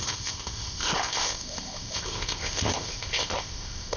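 Dry leaf litter crackling and rustling under hands picking mushrooms from the forest floor, with a sharper crack about three seconds in.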